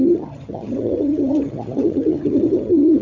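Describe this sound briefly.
Domestic pigeons cooing: one low warbling coo after another.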